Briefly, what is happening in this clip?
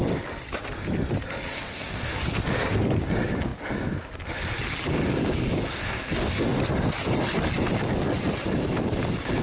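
Mountain bike descending a rough dirt trail: a continuous rush of wind over the microphone, with tyres running over dirt and leaves and the bike rattling over bumps.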